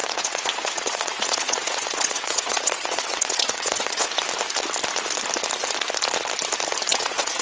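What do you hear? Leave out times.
Steady rain: a dense, even patter of many small drops, bright and hissy, with no thunder or low rumble.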